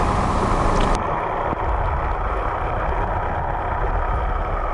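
Muffled low rumble of water heard through an underwater camera housing. About a second in, the high hiss drops away and only the dull rumble is left.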